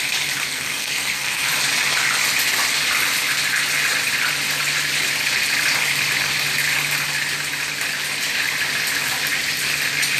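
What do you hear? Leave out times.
Marinated chicken wings sizzling steadily in hot oil in a frying pan, pan-fried before being simmered into adobo, with a couple of light clicks of metal tongs.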